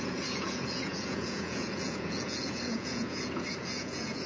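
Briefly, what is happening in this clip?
Tata Hitachi Zaxis 220LC hydraulic excavator working: its diesel engine runs steadily under load, with a dense metallic clatter and rattle all through.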